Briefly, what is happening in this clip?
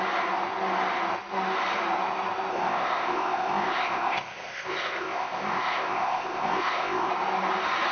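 Braun immersion hand blender running in a beaker of egg, lemon and sunflower oil, emulsifying it into mayonnaise.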